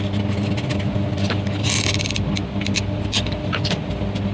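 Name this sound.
rope rustling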